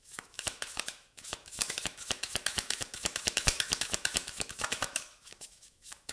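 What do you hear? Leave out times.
A tarot deck being shuffled by hand: rapid flicking and slapping of the cards.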